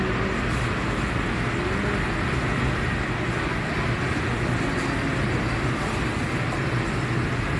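Steady roar of commercial kitchen ventilation over a wok range, an even rushing noise with a constant low hum underneath.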